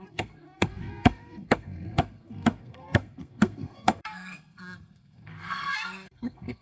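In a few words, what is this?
knocking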